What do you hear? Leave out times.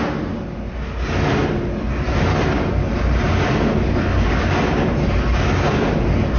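Roots-supercharged 572 cubic-inch big-block Chevrolet V8 being free-revved.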